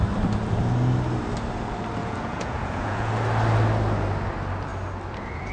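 Footfalls of people climbing wooden outdoor stairs, sharp light knocks about once a second, over a steady low rumble of background noise.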